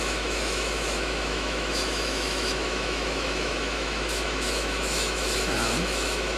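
Gel-coated fingernails being filed: a steady rasping rub, with the even hum of a motor under it.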